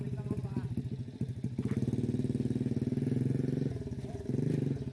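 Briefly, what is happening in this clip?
Small single-cylinder underbone motorcycle engine running under way, opened up and eased off in three uneven surges as the throttle is worked by the rider's feet instead of his hands.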